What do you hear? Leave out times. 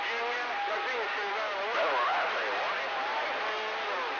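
CB radio receiver playing voices from transmissions over a steady hiss of static, with steady whistling tones (heterodynes) running through much of it.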